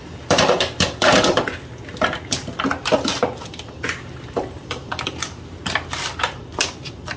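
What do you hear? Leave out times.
A spoon scraping and knocking in a mixing bowl as oat-coated apple slices are scooped out and dropped into a disposable aluminium foil baking tin: a string of irregular clicks, taps and rustles.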